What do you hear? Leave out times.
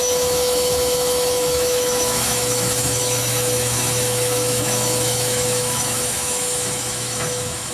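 Wet/dry shop vacuum running steadily, a rushing hiss over a constant motor whine, pulling soot out of a fireplace while the chimney is swept.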